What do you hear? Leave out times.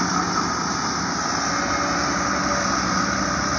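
Diesel engine of a heavy earthmoving machine working steadily.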